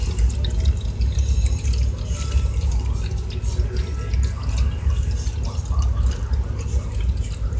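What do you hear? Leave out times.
Pet drinking fountain running: a thin stream of water pouring into the bowl and splashing, with steady small irregular drips and splashes over a constant low hum.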